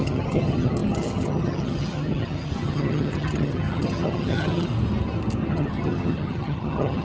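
Steady jet-engine rumble from a nine-ship formation of BAE Hawk jet trainers flying overhead, mixed with indistinct crowd chatter.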